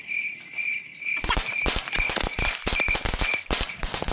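Firecrackers going off on the ground in a rapid, irregular run of sharp bangs, starting about one and a half seconds in and lasting about three seconds. A high, pulsing tone runs underneath from the start.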